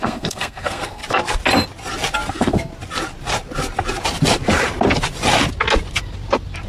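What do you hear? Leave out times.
Hand-tool work on a lawn mower's blade assembly: metal parts knocking and clicking, with runs of rapid rasping clicks as the blade bolts are tightened.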